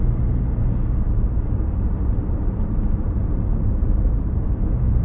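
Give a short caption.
Car driving on a road: steady low engine and tyre rumble.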